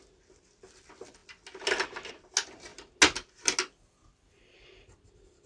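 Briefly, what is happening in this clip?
Hard plastic toy vehicle parts being handled and rummaged through: a string of irregular short clicks, clacks and rubbing scrapes.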